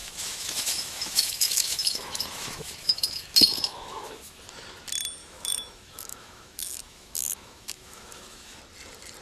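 Fishing reel winding in line on a hooked trout: a dense run of ratcheting clicks for about the first four seconds, then several short separate bursts.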